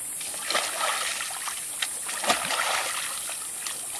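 Kayak paddle blade slapping and pressing on the water during low braces. A few soft splashes, about 0.5, 2 and 2.3 seconds in, sound over faint water trickle.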